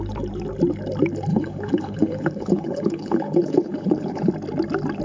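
Aquarium water bubbling and gurgling, heard with the microphone underwater in the tank: an irregular run of short bubbly pops, several a second, over a low hum that fades out about half a second in.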